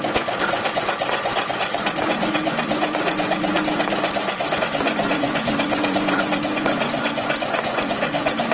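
Restored Adler sewing machine, belt-driven by an electric motor, running at speed while stitching through leather strips: a rapid, even clatter of the needle mechanism, many strokes a second.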